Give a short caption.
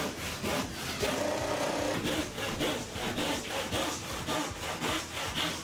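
Hand saw cutting along a sheet of plasterboard with quick, even back-and-forth rasping strokes, the blade held at a shallow angle.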